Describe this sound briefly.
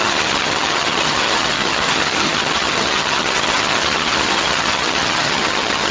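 Mountain waterfall falling over a rock ledge onto a bed of stones: a loud, steady rush of water.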